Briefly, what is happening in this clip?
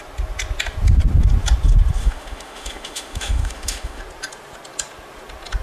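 Scattered light clicks and taps of a small screwdriver and fingers on the plastic housing and circuit board of a pest-repeller unit being taken apart.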